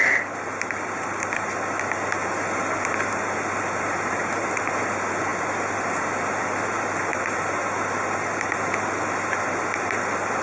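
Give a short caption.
Nokia 1100 keypad being pressed while typing a text message with predictive text.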